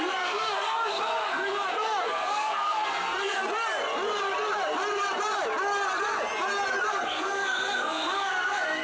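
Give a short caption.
A marching crowd of many people shouting and cheering at once, a dense, continuous mass of overlapping voices.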